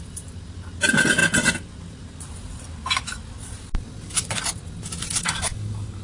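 Dried butterfly pea flowers rustling and crackling as a hand scoops them from a glass jar into a small bowl, loudest about half a second in. After a sudden cut, a knife cuts through a dragon fruit on a wooden chopping board and the peel is pulled back, in a few short scraping strokes.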